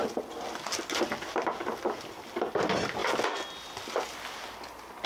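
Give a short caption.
Footsteps crunching on gravel.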